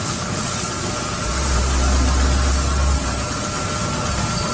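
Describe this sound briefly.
A pressure-washer jet spraying water into a car's engine bay: a steady hiss of spray over a steady mechanical drone from the machine.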